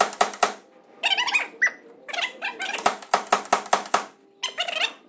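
Slide-hammer hub puller being worked against a stubborn wheel hub. First comes a quick run of sharp metal clicks and knocks, then squeaks and further clicks as the steel weight is slid along the rod.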